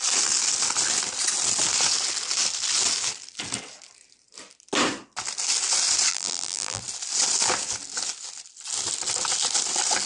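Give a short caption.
A cardboard parcel box being opened by hand, with scattered scrapes, knocks and tearing of its tape and flaps.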